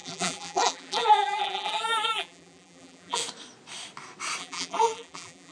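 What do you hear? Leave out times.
Fourteen-week-old baby fussing on being woken: short whimpers.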